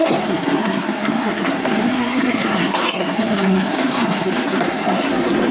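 Close-miked eating sounds: chewing and wet mouth noises made of many small scattered clicks and smacks. Near the end comes a bite into a soft chocolate bun.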